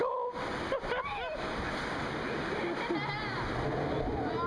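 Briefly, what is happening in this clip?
Rushing white water splashing against a river-rapids raft, a steady churning wash throughout, with voices calling out over it at times.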